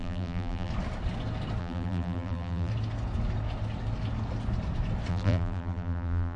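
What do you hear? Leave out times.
Steady rumble of traffic on the neighbouring highway bridge, mixed with wind on the microphone.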